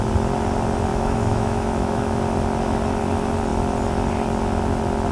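A steady mechanical drone made of several even tones, over a low rough rumble, unchanging throughout.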